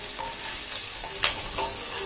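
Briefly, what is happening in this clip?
Sliced onions sizzling in hot ghee in a pan while a spatula stirs them: a steady frying hiss with scattered scrapes and knocks of the spatula against the pan.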